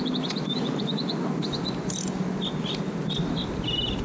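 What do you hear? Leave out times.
Outdoor ambience: high, short chirps from small animals come in quick runs of several notes throughout, over a low steady rumble.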